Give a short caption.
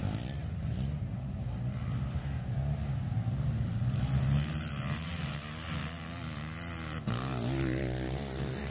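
Drag-racing motorcycle engines revving and running, their pitch sweeping up and down several times as the bikes accelerate and ease off.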